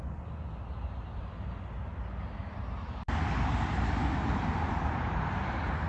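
Steady outdoor background noise with a low rumble. After a cut about three seconds in, it becomes louder and hissier.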